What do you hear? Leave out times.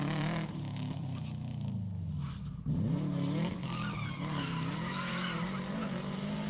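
Subaru Impreza rally car's flat-four engine revving up and down repeatedly as the car is slid around cones, with tyres squealing on the asphalt.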